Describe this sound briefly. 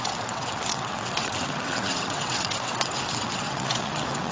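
Stroller wheels rolling over asphalt, a steady rumble with many small clicks and rattles.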